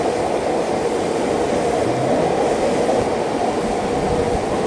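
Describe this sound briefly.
Rhaetian Railway Bernina line train running through a tunnel, heard from an open-air carriage.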